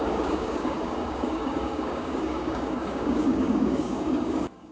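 Passenger train running on the rails: a loud, steady running noise of wheels on the track that starts suddenly and cuts off abruptly about four and a half seconds in.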